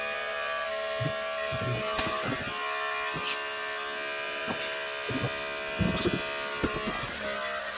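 Electric hair clippers running with a steady buzz as they cut through thick natural hair, with brief knocks and rubs from handling now and then.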